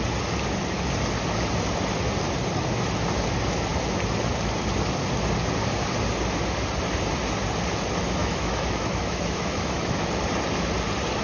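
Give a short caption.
Muddy floodwater of a swollen river rushing steadily, growing gradually louder.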